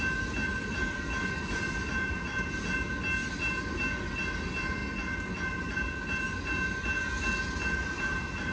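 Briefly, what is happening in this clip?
Freight cars of a manifest train rolling past at close range: a steady low rumble of wheels on rail.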